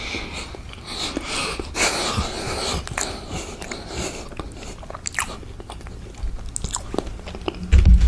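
Close-miked mouth chewing of a mouthful of food, with scattered sharp clicks. A loud low thump comes near the end.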